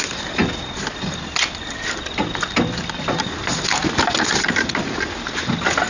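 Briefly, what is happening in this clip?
Butchering of hanging beef sides: scattered sharp clicks and knocks of knife and handling work.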